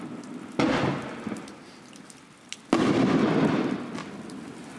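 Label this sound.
fireworks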